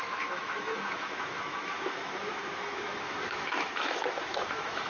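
Cardboard shipping box and small product cartons being handled: a short cluster of crackling knocks and rustles about three and a half seconds in, over a steady hiss.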